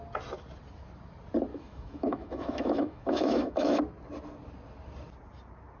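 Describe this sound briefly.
Plastic welding-wire spool being handled on the spindle of a MIG welder's wire-feed compartment.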